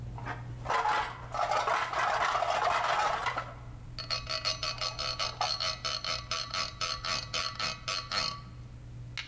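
Homemade found-object percussion instrument played by hand: a dense rattling clatter for about three seconds, then a run of rapid, evenly spaced metallic clicks, about six a second, each with a bright ringing tone, ending in a couple of single clicks.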